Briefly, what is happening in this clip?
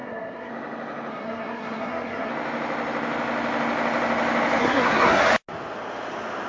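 Road traffic on a highway.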